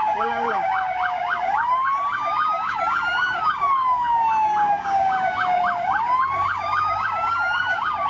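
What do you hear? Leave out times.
Two emergency-vehicle sirens sounding at once: one on a fast yelp.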